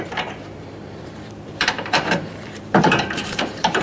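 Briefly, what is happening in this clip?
Hand ratchet clicking in quick runs with pauses as 10 mm bolts on the hood latch are backed out, with a few louder clicks and knocks of the tool against the bolts and latch.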